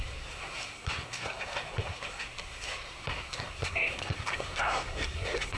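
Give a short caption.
A football being kicked and bouncing on a dirt court during a futnet (nohejbal) rally: a string of single sharp thuds, irregularly spaced, with players shouting between them.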